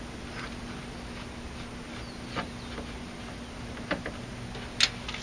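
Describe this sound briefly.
Irregular sharp clicks and light plastic knocks as a screwdriver works loose the plastic front grille of a Jeep Grand Cherokee, with a faint steady hum underneath.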